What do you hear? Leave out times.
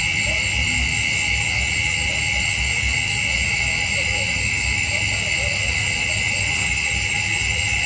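Steady chorus of insects.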